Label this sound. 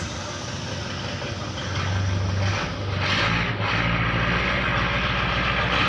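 boat engine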